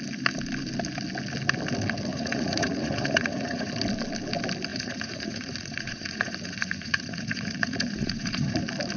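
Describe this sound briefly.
Underwater ambience on a coral reef: a dense, steady crackle of many tiny clicks over a hiss, with a few brief low thumps.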